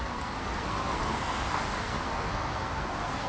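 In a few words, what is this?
ambient noise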